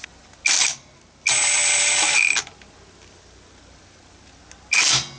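Cordless impact wrench driving the wheel's lug bolts in, in three bursts: a short one about half a second in, a longer one lasting about a second, and another short one near the end.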